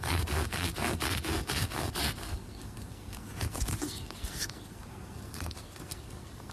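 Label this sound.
knife cutting foam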